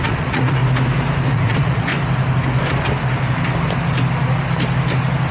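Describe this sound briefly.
A motor hums steadily and low, with scattered light clicks and taps over it.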